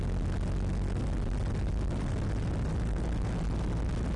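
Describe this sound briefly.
Road and wind noise of a moving car, picked up right beside the front wheel underneath the car. It is a loud, steady rush with a low hum under it, the level near full scale.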